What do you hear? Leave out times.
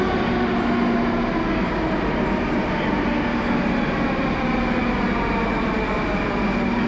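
Interior sound of a Moscow metro 81-740.1 Rusich train braking to a stop at a station.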